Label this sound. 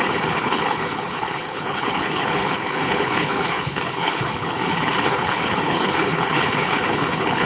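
blowtorch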